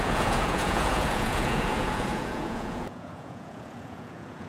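Street traffic: a steady, loud rumble of a large vehicle passing close, with road noise. About three seconds in it cuts off abruptly, leaving a quieter street ambience.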